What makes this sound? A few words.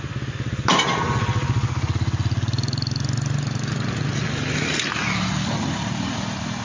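motorcycle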